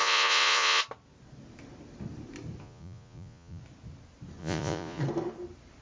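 A fast, even run of hammer taps peening the axle end of a small pressed-steel toy truck, cut off suddenly about half a second in. Then the truck's wheels roll back and forth over a mat with an uneven low rumble and a few light clicks, loudest a little past halfway.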